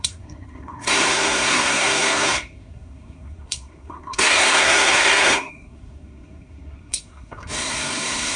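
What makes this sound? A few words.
hose nozzle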